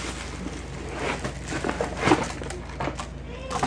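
An electric mosquito zapper's cardboard box being opened and the zapper, in a plastic bag, pulled out, with irregular rustling of cardboard and plastic. A low steady hum runs beneath.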